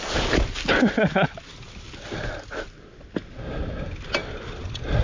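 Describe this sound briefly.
Mountain bike rolling over a dirt trail.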